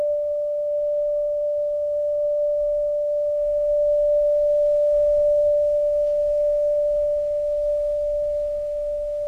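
A single pure tone held steadily at one pitch, with a faint second tone an octave above it, part of the film's composed soundtrack. It swells slightly toward the middle and fades a little near the end, with a faint tick about six seconds in.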